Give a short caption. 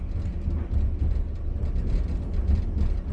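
SkyTrain car running along the track, heard from inside the car: a steady low rumble with frequent clicks and rattles.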